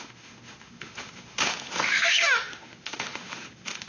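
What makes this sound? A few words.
snack bag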